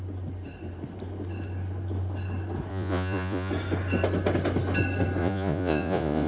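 MBTA commuter rail train pulling in and passing close by: a bell rings about twice a second, then the wheels clatter louder over the rails from about two and a half seconds in, and a high wheel squeal starts near the end.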